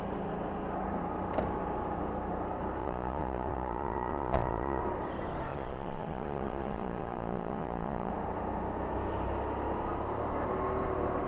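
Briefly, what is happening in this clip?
Indoor go-kart heard from on board through a full lap: the motor runs continuously, its pitch climbing along the straights and dropping back into the corners.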